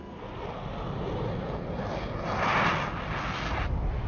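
A jet airliner's engines growing louder in a fast, low approach, peaking about three seconds in and then cutting off abruptly near the end: the sound just before the airliner strikes the tower.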